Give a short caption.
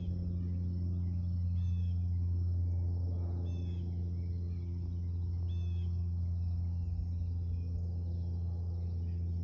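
Cessna 208B Grand Caravan turboprop flying high overhead.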